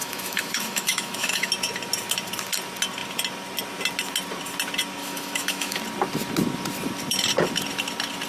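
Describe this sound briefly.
Irregular light metallic clinks and clicks of hand tools and bolts against the front locking hub of a Ford F-150 4x4 as the hub is unbolted and pulled off the wheel hub.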